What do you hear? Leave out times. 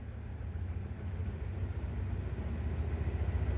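Diesel locomotive hauling an express passenger train pulling out of a station.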